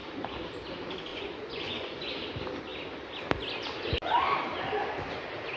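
Footsteps crunching on a rocky trail strewn with dry leaves, with faint bird calls and two sharp clicks about three and a half and four seconds in.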